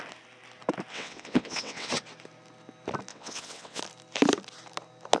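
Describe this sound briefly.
Handling noise from a phone camera being moved about: scattered sharp knocks and taps with rustling in between.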